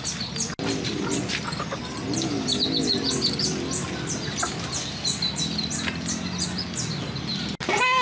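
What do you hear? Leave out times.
Birds chirping in quick, evenly repeated high notes throughout, with chickens clucking and occasional sharp clicks.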